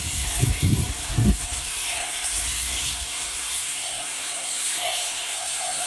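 Hanging-motor electric sheep shears running steadily, a thin hum over the hiss of the cutters going through fleece. There are a few low thumps in the first second and a half.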